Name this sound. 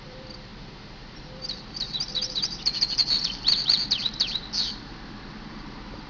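bird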